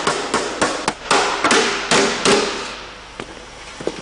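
Panel-beating hammer striking sheet metal: about nine quick, sharp blows with a short metallic ring, about four a second, then a single lighter tap near the end.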